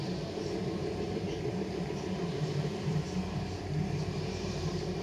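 Petrol string trimmer's engine running steadily while its line cuts weeds from the joints of a paving-stone surface.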